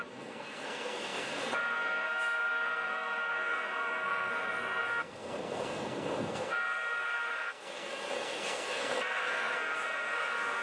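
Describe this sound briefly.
Freight train cars rolling past, with a steady clatter of wheels on rail. Over it a multi-chime locomotive horn sounds several long blasts with short breaks between them, as the head end whistles for crossings down the line.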